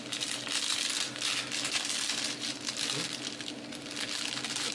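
Clear plastic film wrapper of an onigiri-style nori-wrapped sushi roll being pulled open by hand: a dense, continuous run of crinkling and crackling.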